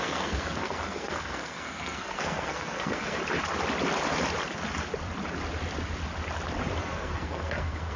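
Sea water washing and lapping against shore rocks: a steady, even wash with a few faint small splashes.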